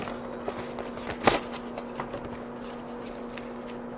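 Paper envelopes and cards being handled: light rustling with a sharp crackle about one and a half seconds in, over a steady low hum.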